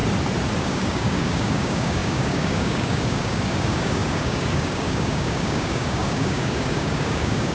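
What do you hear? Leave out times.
Waterfall pouring through a narrow rock gorge: a loud, steady rush of water.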